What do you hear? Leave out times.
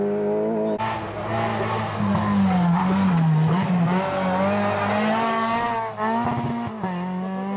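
Rally car engines revving hard through a bend, one car after the other.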